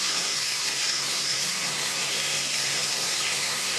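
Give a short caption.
An electric motor and hydraulic pump running steadily with a constant whine, as on a car lift raising the vehicle.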